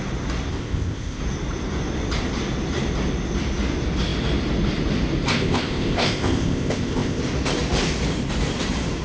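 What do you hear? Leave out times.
R211 subway train running on the track: a steady heavy rumble.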